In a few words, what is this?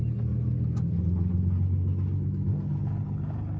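car engine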